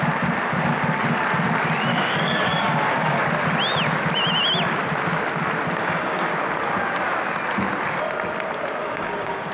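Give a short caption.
Football crowd applauding in a stadium.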